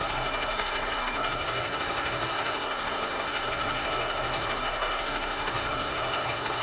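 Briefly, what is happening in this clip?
Kearney & Trecker horizontal milling machine running, its arbor-mounted slitting saw feeding through a cast water neck under mist coolant, a steady machine drone with several fixed tones.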